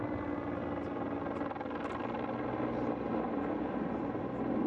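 Aircraft flying over, a loud, steady engine noise with a steady low hum, growing louder near the end.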